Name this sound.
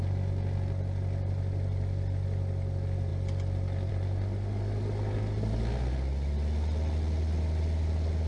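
aircraft engine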